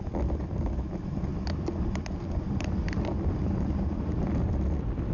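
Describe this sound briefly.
Wind rushing over the microphone of a road bike ridden at speed, a steady low rumble.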